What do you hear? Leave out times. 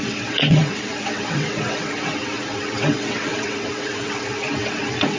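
Thick gram-flour batter being beaten by hand in a steel kadai to work out the lumps.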